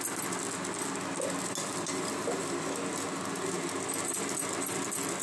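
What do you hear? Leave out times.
Ghee melting in a hot steel pot on the stove, crackling and sizzling lightly throughout, over a faint steady hum.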